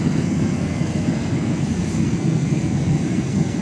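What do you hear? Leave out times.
Jet airliner cabin noise in flight: an even, low rush of engine and airflow noise that holds steady throughout.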